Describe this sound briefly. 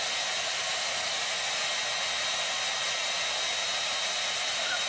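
Handheld hair dryer running steadily: a constant rush of blown air with a steady high motor whine.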